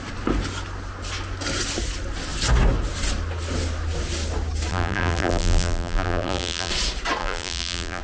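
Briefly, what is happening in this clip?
A hand duster brushing and flicking over a window and its frame: a run of short swishes and light knocks.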